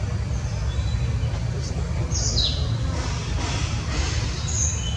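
Birds chirping: a few quick high calls falling in pitch about halfway through, then short high notes near the end, over a steady low rumble.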